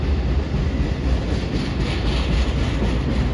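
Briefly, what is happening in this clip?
Freight train cars rolling past with a steady low rumble.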